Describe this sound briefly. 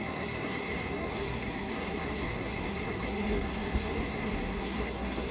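Predator 2000 inverter generator's engine running under the load of a 1500-watt heat gun.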